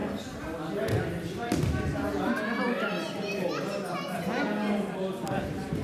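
Background chatter of children and adults, echoing in a large sports hall, with a soft thud about one and a half seconds in.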